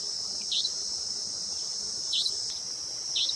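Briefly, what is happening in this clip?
Crickets singing in a steady, high, unbroken chorus.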